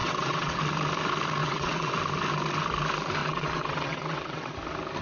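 Electric blender running steadily, its motor grinding soaked raisins and water into a purée.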